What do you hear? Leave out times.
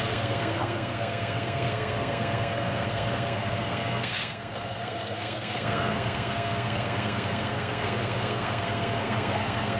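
Commercial kitchen background: a steady low machine hum with water running from a tap, and a few brief knocks and clatters.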